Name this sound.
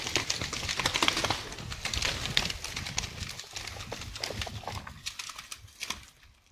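brush rustling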